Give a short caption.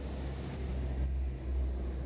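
Honda VT125 Shadow's small V-twin engine idling steadily through its aftermarket 'Shotgun' exhaust.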